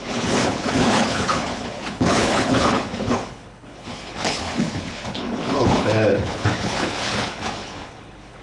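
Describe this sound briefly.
Cardboard shipping box and plastic packaging being handled and moved.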